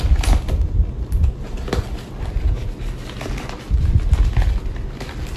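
Paper wrapping rustling and crinkling as hands unwrap a paper-wrapped potted plant, in short irregular bursts, with one sharper, louder crackle near the end.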